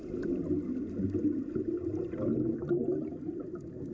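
Muffled underwater noise picked up by a camera held underwater: a steady low rumble of water with faint scattered ticks.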